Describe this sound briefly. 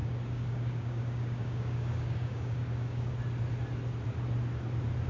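Wind and distant surf: a steady low rumble with an even hiss over it.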